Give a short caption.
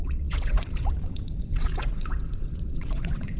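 Cave ambience of trickling and dripping water over a steady low rumble, starting abruptly after silence.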